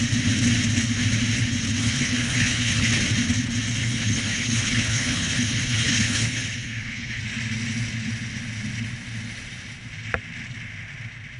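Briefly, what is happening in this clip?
Car driving along a lane, heard from a bonnet-mounted camera: a steady low engine and road hum under a loud rushing noise of wind and tyres.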